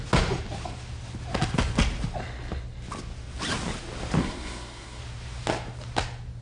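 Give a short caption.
Irregular thuds, knocks and cloth rustling from people moving and grappling in a jiu-jitsu self-defence demonstration.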